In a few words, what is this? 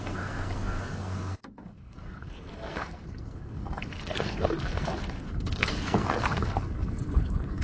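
birds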